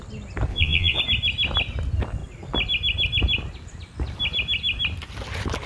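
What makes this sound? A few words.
bird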